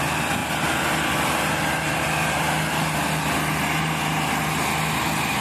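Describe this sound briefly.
Ford tractor's diesel engine running hard and steady, straining to pull a heavily loaded sugarcane trolley through soft ground.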